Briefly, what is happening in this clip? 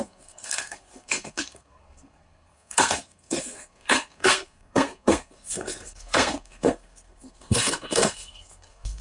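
Cardboard fan carton being opened: packing tape slit with a screwdriver and torn, with a string of short rips, scrapes and cardboard knocks.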